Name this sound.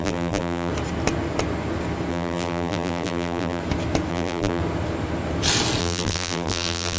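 welding arc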